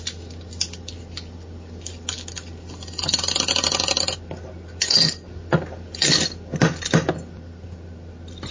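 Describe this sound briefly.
Making an iced drink in a double-walled glass: ice cubes clinking into the glass and water poured from a plastic bottle.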